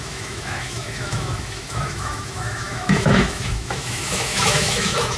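Kitchen prep of a boiled egg for salad: a knife slicing the egg, a sharp knock about two and a half seconds in, and a steady sizzle-like hiss underneath.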